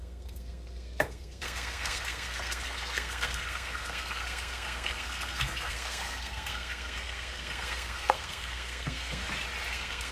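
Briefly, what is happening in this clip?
Raw chicken pieces frying in hot oil and ghee in a nonstick pan, a steady sizzle with stirring from a silicone spatula.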